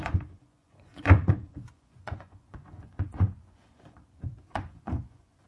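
Wooden cabinet door being hung on concealed hinges: a run of separate clicks and wooden knocks as the hinges go onto their mounting plates and the door bumps the cabinet frame, the loudest about a second in.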